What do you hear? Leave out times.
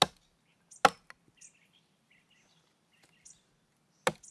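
Gränsfors Bruks carpenter's axe chopping into a log.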